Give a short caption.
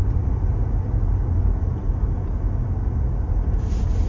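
Steady low road and tyre rumble inside the cabin of a Tesla electric car while it drives.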